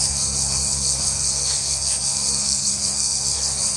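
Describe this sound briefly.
A steady, high-pitched chorus of insects chirring in vegetation, with a low steady hum underneath that shifts pitch now and then.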